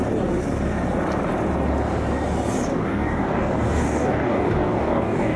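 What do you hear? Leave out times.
Two Mil Mi-35 attack helicopters flying past, their rotors and twin turboshaft engines making a steady, loud noise.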